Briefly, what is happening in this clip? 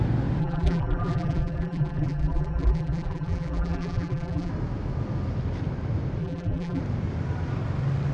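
Street ambience on a wet city street.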